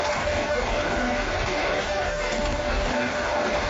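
A few faint computer mouse clicks over steady recording hiss with a faint steady hum.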